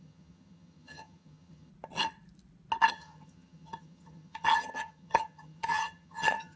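A frying pan and utensil clinking and scraping against a ceramic plate as scrambled eggs are slid off onto it: about nine light, ringing clinks, closer together in the second half.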